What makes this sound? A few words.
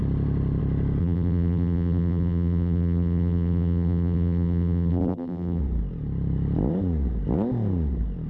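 motorcycle exhaust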